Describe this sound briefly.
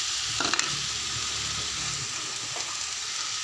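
Chopped spring onions sizzling in hot oil in a non-stick frying pan, stirred with a wooden spatula that now and then knocks against the pan. A few sharp clicks and knocks come first.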